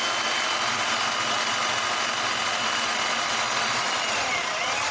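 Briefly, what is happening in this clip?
Portable bandsaw motor running while its blade cuts through a round billet of 6061 aluminum.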